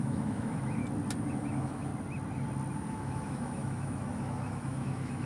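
Vehicle engine idling with a steady low hum, with one sharp click about a second in and a few faint short chirps soon after.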